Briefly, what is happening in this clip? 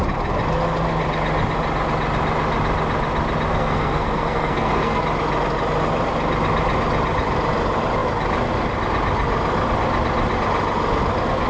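Massey Ferguson 4610M tractor's diesel engine running steadily while it works the 931X loader up to the bale spear.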